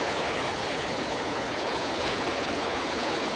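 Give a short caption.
Surf breaking on a sandy ocean beach, a steady wash of noise, with wind gusting on the microphone.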